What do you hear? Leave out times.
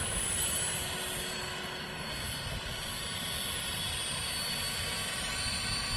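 Electric ducted fan on an Arrma Typhon RC car, a 3800 kV fan on its own 3-cell pack with its speed set by a knob, whining steadily in several high tones as the car drives slowly.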